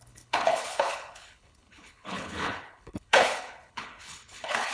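A wide drywall taping knife scraping across a painted popcorn ceiling as joint compound is skimmed on, in four separate swipes, each starting sharply and trailing off.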